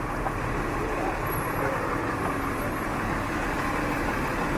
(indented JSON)
{
  "title": "Oxford, Oxfordshire, Reino Unido - Soundwalk towards Bonn Square",
  "date": "2014-08-04 14:21:00",
  "latitude": "51.75",
  "longitude": "-1.26",
  "altitude": "73",
  "timezone": "Europe/London"
}